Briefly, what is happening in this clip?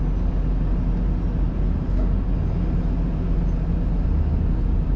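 A vehicle driving steadily on a snowy two-lane highway: continuous engine and tyre road noise with a steady low hum, unchanging throughout.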